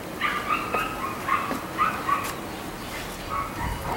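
A dog barking: a quick run of about six short barks in the first half, then one more near the end.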